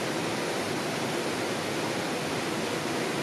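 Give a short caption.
Steady rushing water, like a stream or waterfall, an even hiss that holds unchanged throughout.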